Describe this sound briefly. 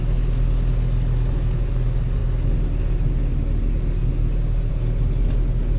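Single-engine Van's RV light aircraft's piston engine and propeller running at low taxi power.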